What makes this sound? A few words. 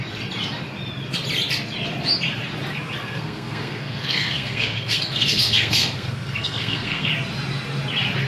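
budgerigar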